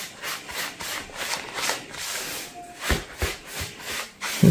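Silicone spatula stirring dry semolina and flour in a plastic bowl: a repeated soft scraping, with a few light knocks in the second half.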